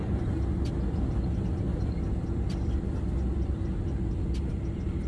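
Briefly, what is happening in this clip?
Airliner cabin noise during landing.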